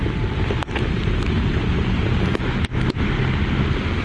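Steady hiss of heavy rain and wind on the microphone during a thunderstorm, cutting out for an instant a few times.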